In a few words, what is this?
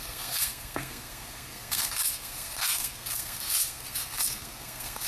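trading cards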